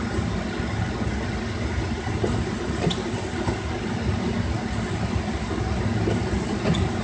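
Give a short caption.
A train's cars rolling past over a road crossing: a steady low rumble with a few faint scattered clacks, heard from inside a waiting car.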